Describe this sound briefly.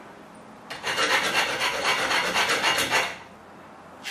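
Hand file rasping against a small workpiece clamped in a bench vise.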